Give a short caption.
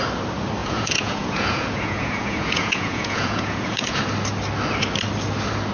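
Casström No 10 Swedish Forest Knife carving a green stick held in the hand.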